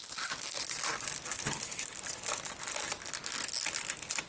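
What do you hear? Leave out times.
Plastic packaging of a CD being handled, crinkling and tearing in irregular crackles, with a few sharper snaps.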